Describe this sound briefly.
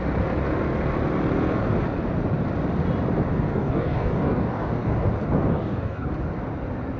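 A motorcycle riding through city traffic: its engine runs steadily under constant road noise, with other vehicles passing close by.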